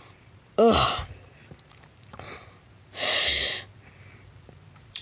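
A person's short voiced cry about a second in, then a breathy exhale, like a sigh, a couple of seconds later.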